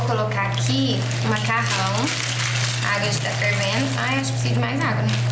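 A woman's voice talking indistinctly in short phrases over a loud, steady low hum.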